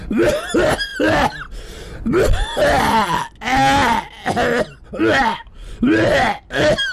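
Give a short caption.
A man in a coughing fit after holding in a lungful of pipe smoke.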